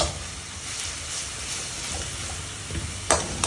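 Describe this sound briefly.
Fresh coriander and mint leaves sizzling gently in oil in a metal kadai over a simmer flame. A metal spoon stirs them, clicking and scraping against the pan at irregular intervals.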